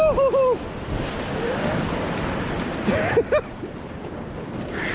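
Rushing whitewater of a steep creek running steadily throughout, with a paddler's short yells in the first second and again briefly about three seconds in.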